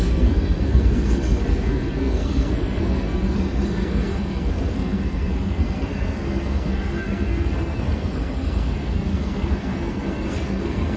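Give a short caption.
Railroad cars rolling by on the track: a steady, loud low rumble.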